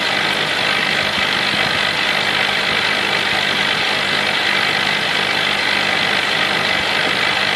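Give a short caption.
Steady mechanical hum with an even hiss and a few faint steady tones, heard through a camera submerged in an aquarium: the drone of the tank's running pump.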